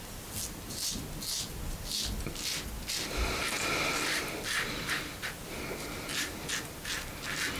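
Leaf Thorn razor, fitted with a half Permasharp double-edge blade, scraping through lathered stubble on the cheek in short, faint strokes, about a dozen of them, with a longer scrape about three and a half seconds in.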